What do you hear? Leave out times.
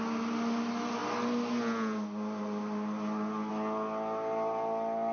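Rally cars' engines run at high revs, climbing in pitch through the gears and dropping sharply at each change, as the small hatchbacks come past one after another.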